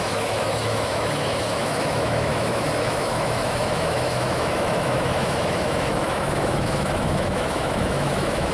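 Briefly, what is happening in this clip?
AH-64D Apache helicopter's twin turboshaft engines running on the ground with the rotors turning.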